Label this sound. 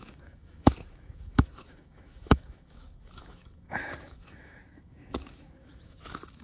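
digging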